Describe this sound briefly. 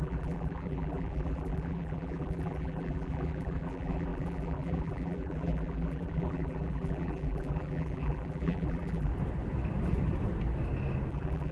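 HOT7000 series diesel railcar running along the line, its engine and wheels on the rails making a steady low drone.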